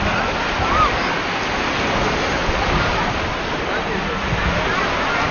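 Small sea waves washing onto a sandy beach in a steady wash of surf, with faint chatter from a crowd of bathers.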